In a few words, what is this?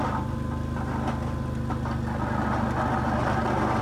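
ATV engine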